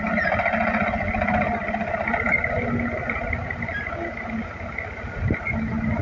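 Tractor's diesel engine running steadily under load as it pulls a planter, fading a little as it moves away; the sound cuts off suddenly near the end.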